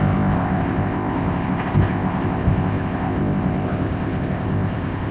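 Alstom Citadis Dualis tram-train running, heard inside the passenger cabin: a steady rumble and rolling noise with a faint whine that sinks slightly in pitch.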